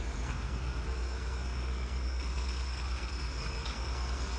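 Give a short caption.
Sportfishing boat's engines running steadily under way, a constant low drone with a faint steady tone above it, mixed with the rush of churning wake water.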